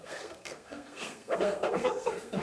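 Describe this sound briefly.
A group of adults laughing and chuckling, several voices overlapping.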